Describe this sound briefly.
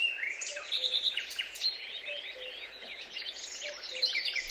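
Woodland ambience.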